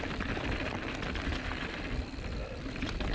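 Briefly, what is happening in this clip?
Calibre Sentry mountain bike ridden at speed on a dirt singletrack descent: a steady rush of tyre noise and wind buffeting on the microphone, with the bike's chain and frame clattering over bumps throughout.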